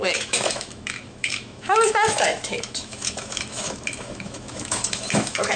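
A bunch of keys jingling while one key scrapes and saws at the packing tape on a cardboard box. The sound comes as irregular clicks and scratches.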